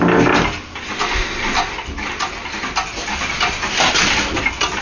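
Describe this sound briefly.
1930s Gustav Becker pendulum wall clock ticking faintly and evenly.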